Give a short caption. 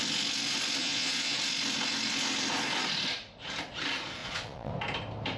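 Cordless impact wrench hammering on bolts of a front steering knuckle.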